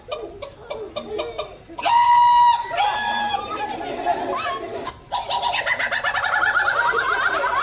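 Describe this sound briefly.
Soundtrack of a video played back in a lecture hall: children and adults shouting, calling and laughing.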